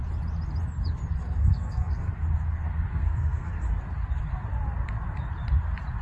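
Steady low rumble of wind on the microphone, with a few short, faint bird chirps and two soft low bumps about four seconds apart.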